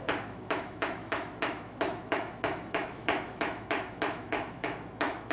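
Chalk tapping on a chalkboard in quick, even strokes, about three a second, as letters are written one after another into the cells of a grid.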